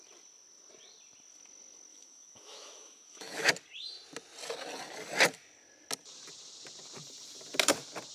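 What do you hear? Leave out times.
A steady high-pitched insect drone, like crickets, over scattered knocks and scrapes from digging in wet ground and setting concrete blocks.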